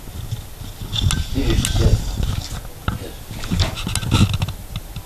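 Camera handling noise: a few sharp clicks and knocks over a low rumble as the handheld camera is moved about, with faint muttering.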